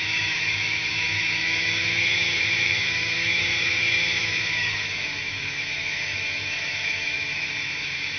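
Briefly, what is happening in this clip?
Polaris Indy snowmobile's two-stroke engine running steadily under way over a constant hiss, its pitch rising and easing off a few times with the throttle.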